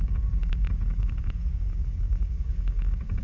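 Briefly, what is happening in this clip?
Steady low rumble of a moving cable car cabin riding along its cables, with a few faint clicks.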